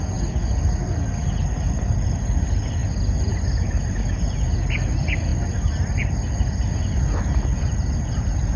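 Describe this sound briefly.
Crickets trilling in one steady, unbroken high-pitched drone, faint, over a low outdoor rumble.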